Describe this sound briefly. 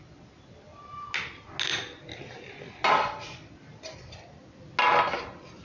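Spoon clicking and scraping against a small bowl in quick repeated strokes as cocoa powder is stirred into cake batter.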